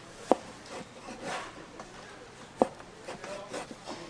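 Kitchen work noises: two sharp knocks about two seconds apart, with faint rubbing and scraping between them.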